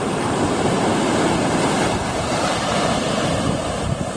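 Small ocean waves breaking and washing up a sandy beach: a steady rush of surf that swells in the first second or two, then eases. Wind buffets the microphone underneath.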